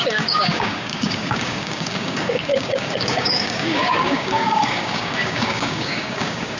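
Basketballs bouncing on a hard court, irregular sharp thumps from several balls, with voices chattering in the background.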